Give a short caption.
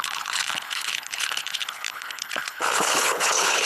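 Stone mortar and pestle grinding a lump of scheelite (calcium tungstate ore) into a fine powder.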